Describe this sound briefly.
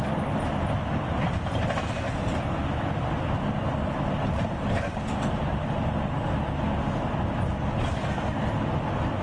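Steady engine hum and road noise inside a moving route bus, with a few light knocks.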